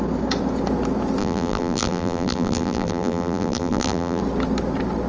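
Irregular light plastic clicks and taps from a Transformers Voyager Class Long Haul action figure being handled, its leg and knee joint flexed by hand. The two sharpest clicks come about two and four seconds in.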